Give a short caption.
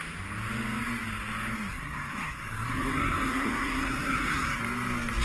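Arctic Cat M1100 Turbo snowmobile's turbocharged four-stroke engine revving up and held at high revs on a steep snow climb, its pitch wavering and dipping with the throttle, over a steady hiss of wind and snow.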